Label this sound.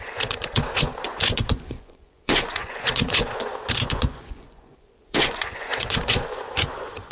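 gunshot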